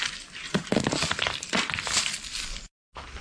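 Footsteps on gravelly, sandy ground: a handful of irregular crunches and clicks, broken off by a brief dropout near the end.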